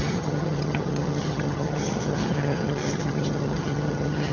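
Graphite pencil drawing light guide lines on graph paper: short, faint scratching strokes about every second.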